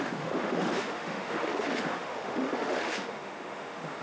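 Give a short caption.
Shallow stream water rushing over a stony riffle.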